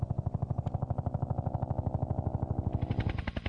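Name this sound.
helicopter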